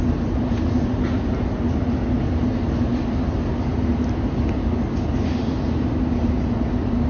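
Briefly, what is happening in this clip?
Steady rumble and low hum of a suburban electric train, heard from inside the carriage.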